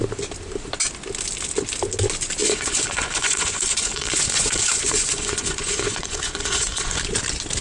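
Plastic wrap crinkling and tearing and cardboard rustling as a shrink-wrapped box is unwrapped and its flaps opened: a run of small crackles and ticks.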